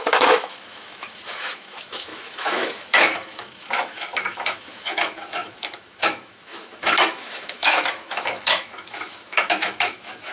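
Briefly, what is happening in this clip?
Hand tools working on bare metal: a wrench clinking and scraping against steel.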